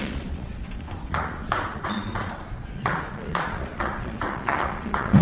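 Table tennis ball striking bats and table in a rally: a dozen or so sharp pings in an uneven rhythm, about two or three a second.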